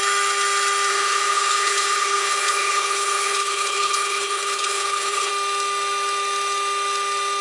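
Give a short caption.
Bench drill press running at a steady pitch while drilling a small steel part, with a steady hiss of the bit cutting over the motor whine.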